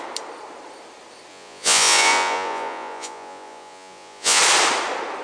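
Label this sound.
pistol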